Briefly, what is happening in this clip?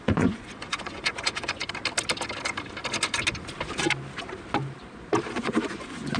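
Plastic rain diverter being handled against the metal downpipe ends: a string of clicks, knocks and scrapes.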